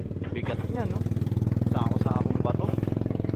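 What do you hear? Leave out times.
Street traffic running past.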